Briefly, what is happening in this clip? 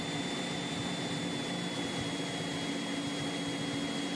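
Light single-engine propeller aircraft's engine running steadily during the landing rollout.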